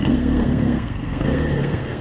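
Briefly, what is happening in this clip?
Husaberg FE350's single-cylinder four-stroke dirt-bike engine running under the rider, its revs rising and falling with the throttle as the bike is ridden slowly over rough trail.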